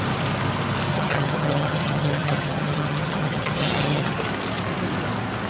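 Egg-and-shredded-cabbage omelet mixture sizzling in oil on a flat-top steel griddle, a steady frying hiss that flares briefly about three and a half seconds in. A few sharp clicks of utensils against the metal break through it.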